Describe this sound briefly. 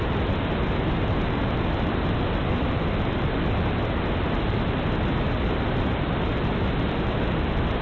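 Steady, loud static hiss from an analog FPV video receiver picking up no signal, unchanging throughout.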